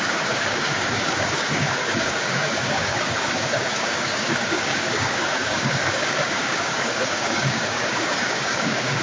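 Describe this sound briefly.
Steady rushing of a small rocky stream, water spilling over rocks in a little cascade, constant throughout.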